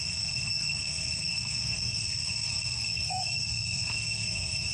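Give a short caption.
A steady, high-pitched insect drone made of two even tones, over a low steady rumble.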